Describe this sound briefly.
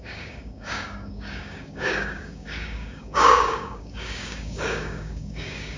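A person breathing heavily close to the microphone.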